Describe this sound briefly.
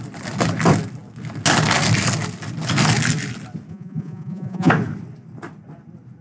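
Trading cards and foil packs handled on a table.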